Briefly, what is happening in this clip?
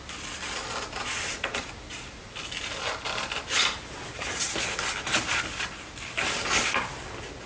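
Scissors cutting through a folded sheet of black construction paper: faint, scattered snips.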